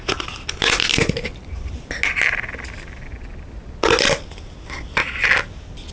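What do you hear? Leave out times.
Plastic takeout packaging being opened by hand: wrapping and sealing film torn and crinkled, and plastic lids pulled off takeout containers and set down on a table, in an uneven string of rips, rustles and clicks.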